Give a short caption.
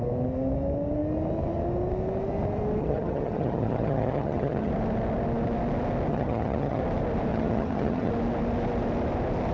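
Yamaha R6 sportbike's inline-four engine at highway speed, heard over heavy wind rush on the mounted camera.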